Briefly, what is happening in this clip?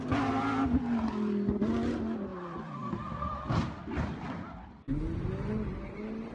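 Sports car engines at high revs with tyres squealing, as a car accelerates and skids hard. The engine note falls slowly.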